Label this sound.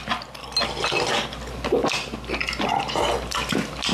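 slurping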